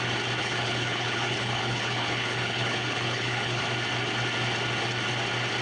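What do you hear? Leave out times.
South Bend Model A heavy engine lathe running under power: a steady mechanical whir of motor and gear train with a low hum and fast gear chatter.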